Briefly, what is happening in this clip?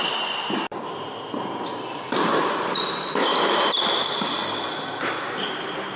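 Tennis rally.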